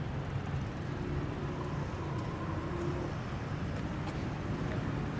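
Street traffic ambience: a steady low rumble of cars and motorbikes passing a town road junction.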